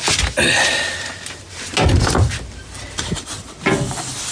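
Handling and movement noise from a handheld phone camera: a brief rustle about half a second in, then a few dull low thumps around two seconds in and a faint click near the end.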